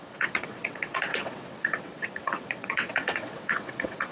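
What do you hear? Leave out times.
Computer keyboard typing.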